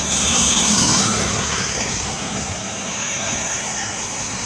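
A motor vehicle passing on the highway: engine hum and tyre hiss swell in the first second, then fade away by about three seconds in.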